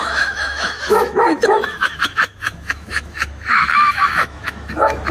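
A large dog barking in short bursts, with a person laughing over it.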